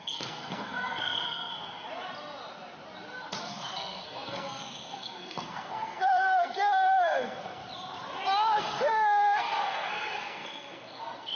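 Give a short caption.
Volleyball rally in a large, echoing gym: the ball is struck now and then, sneakers squeak on the wooden court, and players talk.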